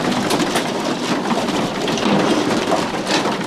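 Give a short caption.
A flock of racing pigeons flapping and clattering their wings as they crowd onto the loft's landing board and in through the hatch, with some cooing.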